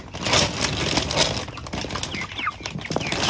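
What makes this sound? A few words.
chickens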